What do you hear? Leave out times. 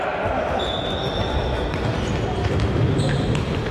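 Players calling out to each other in a reverberant sports hall, with the futsal ball knocking off feet and the wooden floor.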